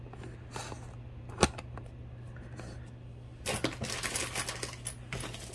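Costume jewelry being handled: a single sharp click about one and a half seconds in, then about three seconds of rustling with light clicks and clinks from about four seconds in.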